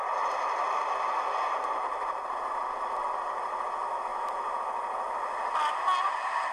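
Hornby TXS HM7000 sound decoder playing its Class 55 Deltic profile through the model locomotive's small speaker: the diesel engine idling steadily, thin and mid-pitched with little bass. A couple of brief clicks come about five and a half seconds in.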